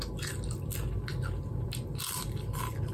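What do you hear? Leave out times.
Nacho Cheese Doritos tortilla chips being bitten and chewed: irregular, crisp crunches one after another, with a steady low hum underneath.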